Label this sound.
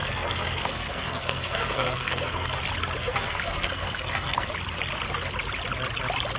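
river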